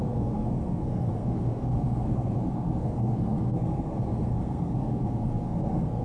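Steady low rumbling background noise with no distinct handling clicks or knocks.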